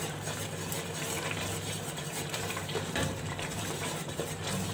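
A utensil stirring and scraping a steel pot of hot, sizzling sauce while beaten eggs are poured in, with one sharper knock against the pot about three seconds in. The sauce is kept moving constantly so the eggs don't set into an omelette.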